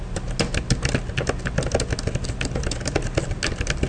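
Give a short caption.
Continuous typing on a Targus AKB32US keyboard: a quick, uneven run of key clicks, with now and then a louder keystroke.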